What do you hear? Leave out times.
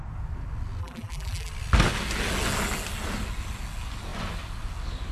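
Low wind rumble on the microphone.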